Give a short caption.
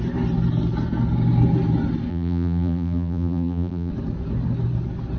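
Low, steady engine rumble of the vehicle towing a race boat on its trailer, moving slowly, with road noise from the tyres.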